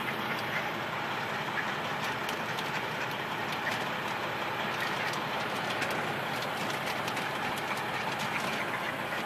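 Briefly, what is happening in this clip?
Truck's diesel engine idling steadily with a light clatter.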